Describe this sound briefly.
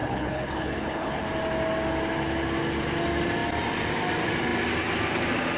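DB Class 612 diesel multiple unit pulling away past the platform, its diesel drive rising steadily in pitch as it gathers speed over the rumble of its wheels.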